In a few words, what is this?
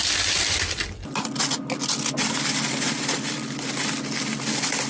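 plastic bag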